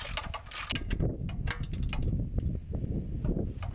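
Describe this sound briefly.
Hand tools on metal: a ratchet wrench clicking and metal parts clanking while the trailer tongue jack's mounting bolts are taken out, with many irregular clicks and knocks.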